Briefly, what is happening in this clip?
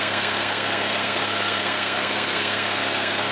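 Turbocharged Nissan Micra engine idling steadily, heard close up in the engine bay while it warms up from a cold start.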